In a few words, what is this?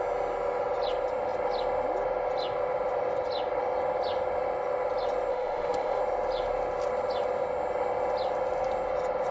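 hydraulic pump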